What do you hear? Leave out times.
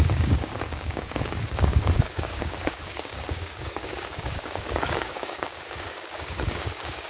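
Light rain falling, a steady hiss of fine drops.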